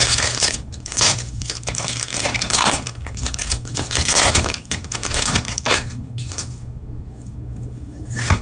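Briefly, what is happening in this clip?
Pokémon trading card booster pack's foil wrapper being torn open and crinkled by hand.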